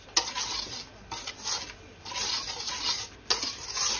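Wire balloon whisk swishing and scraping through dry flour and cornmeal in a stainless steel bowl, in uneven strokes with a few brief pauses.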